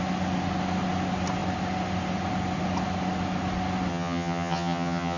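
Steady machine hum with an even hiss, and a few faint light clicks as garlic cloves are dropped into a steel mixer-grinder jar.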